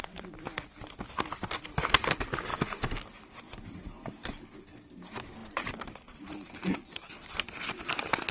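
Paper packaging crinkling and rustling as it is handled and unwrapped, in dense irregular crackles. They are louder about one and a half seconds in and through much of the second half.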